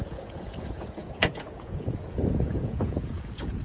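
Small powerboat running through choppy water: wind buffeting the microphone and water rushing and slapping against the hull. A single sharp knock about one and a half seconds in is the loudest sound.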